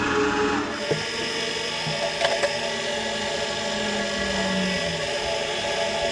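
Milling machine spindle running with a 5 mm two-flute end mill cutting into a steel pulley: a steady machine whine, with two sharp ticks about two seconds in.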